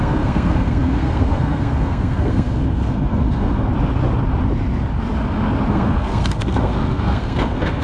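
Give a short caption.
Wind buffeting a bike-mounted GoPro Hero 10's microphone as a fat bike rolls fast down groomed snow at about 20 mph, with the fat tyres' rolling noise underneath.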